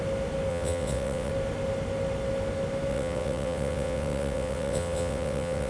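Two pairs of quick computer mouse clicks, about four seconds apart, over a steady hum and low room noise.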